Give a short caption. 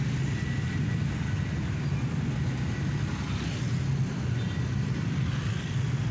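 Steady street traffic at close range: the engines of a medium bus, motorcycles and cars running as they move slowly past, over continuous tyre and road noise.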